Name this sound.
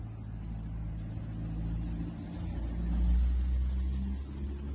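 vehicle engine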